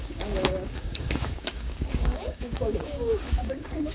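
Voices talking softly and unclearly, with scattered sharp clicks and a steady low rumble underneath.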